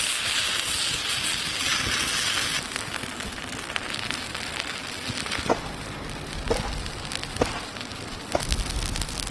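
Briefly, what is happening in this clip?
Outdoor cooking sounds: a wood fire crackling and food sizzling, a steady hiss with scattered sharp clicks. The sound changes abruptly several times.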